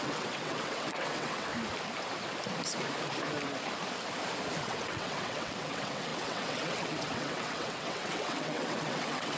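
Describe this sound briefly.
Small lake waves lapping and splashing against a stone break wall.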